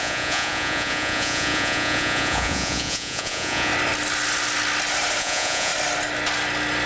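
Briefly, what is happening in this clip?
Delta weigher bagging line running: a vibrating tray and feeder bowl rattling small metal parts along.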